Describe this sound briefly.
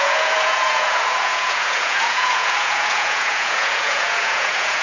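Large audience applauding in a concert hall.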